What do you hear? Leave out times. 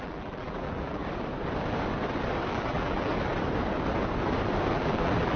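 Wind rushing over the microphone at the open window of a moving car, a steady noise with the car's road noise underneath.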